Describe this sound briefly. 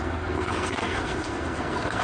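Cardboard bearing-kit box being opened and plastic wrapping crinkled by hand.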